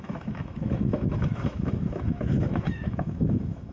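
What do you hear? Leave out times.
Corrugated plastic nucleus hive box being folded together by hand.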